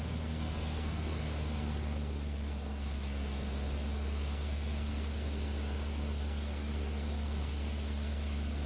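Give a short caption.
Cessna A152 Aerobat's piston engine and propeller droning steadily in flight, heard from inside the cockpit.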